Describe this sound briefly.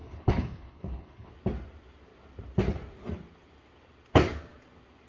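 A series of about ten irregular hard knocks and clunks.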